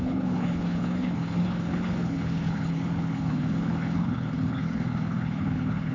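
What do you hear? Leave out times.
Mud-bog Ford pickup on tractor tires, its engine running hard at high revs through the mud.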